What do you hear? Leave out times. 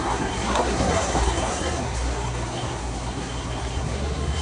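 Street traffic.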